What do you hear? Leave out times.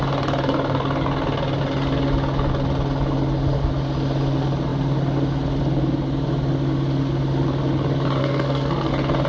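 Light helicopter hovering low overhead.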